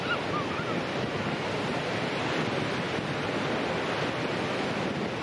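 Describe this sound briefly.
Niagara Falls' Horseshoe Falls: a steady, unbroken rush of water plunging into the gorge.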